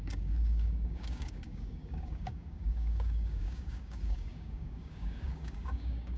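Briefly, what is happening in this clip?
Low rumble inside a car, with scattered light clicks and plastic rustling from a salad container and utensils being handled.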